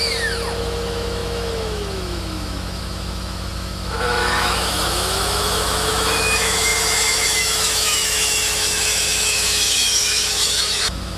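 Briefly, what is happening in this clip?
Track saw running along its guide rail, cutting through a thick live oak slab.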